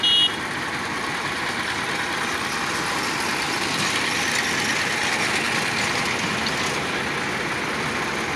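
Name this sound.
tractor engine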